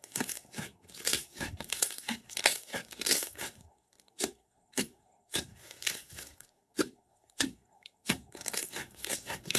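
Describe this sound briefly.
Fluffy slime being stretched, folded and pressed by hand, giving off dense crackling and popping.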